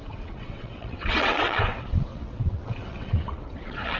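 Water lapping and splashing at the shoreline, with a short louder splash of water about one and a half seconds in and a weaker one near the end. Wind rumbles on the microphone throughout.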